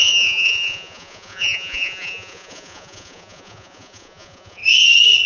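Shrill human whistles, the kind fans give at a stage event: a long whistle at the start, a short wavering one about one and a half seconds in, and another near the end.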